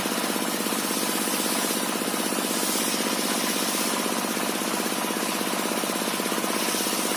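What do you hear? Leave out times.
Homemade table-mounted circular saw ripping a log lengthwise: the large blade cuts through the wood over a steady loud drone from the saw's drive.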